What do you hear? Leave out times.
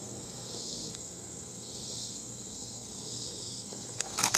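Camera shutters firing in rapid continuous bursts.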